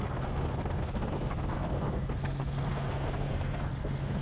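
Outboard motor of a small open boat running steadily under way, a constant drone, with wind buffeting the microphone and water rushing past the hull.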